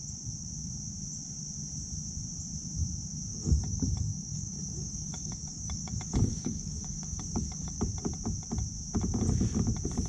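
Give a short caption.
Steady high-pitched insect chorus, with scattered low knocks and handling noise close by, loudest in a few short spells.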